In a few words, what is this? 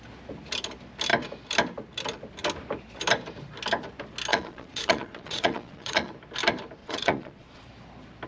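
ratchet wrench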